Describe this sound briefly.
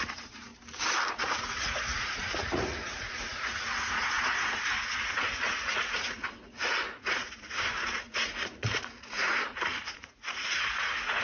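Sponge scrubbing a soapy stone countertop: a run of rough swishing and scraping strokes, uneven in strength, with a few brief pauses.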